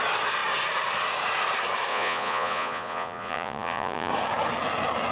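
USAF F-16 Fighting Falcon jet making a loud, steady jet roar as it flies a demonstration pass, with a slight dip about halfway through.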